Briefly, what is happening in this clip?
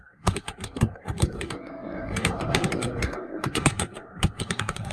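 Computer keyboard being touch-typed in quick runs of key clicks, one word at a time, with short breaks between words.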